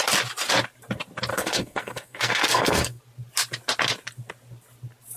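A plastic dog-treat bag crinkling and rustling as it is handled, a run of irregular crackles with short pauses.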